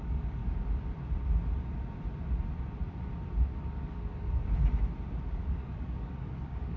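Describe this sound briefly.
Airbus A320 cabin noise while taxiing: a steady low rumble that wavers in level, with two faint steady whines over it and a light knock or two.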